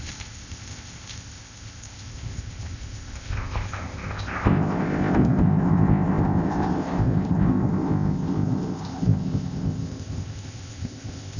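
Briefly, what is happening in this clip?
Thunder rumbling in long rolls over steady rain.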